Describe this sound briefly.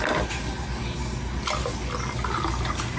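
Water poured from a white electric kettle into a glass tumbler.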